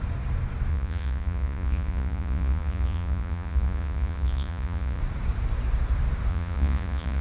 The woman in charge of pulling carts clean sweep, The Bund (Wai Tan), The pedestrian, Traffic Sound, Binaural recording, Zoom H6+ Soundman OKM II
Huangpu, Shanghai, China, 25 November 2013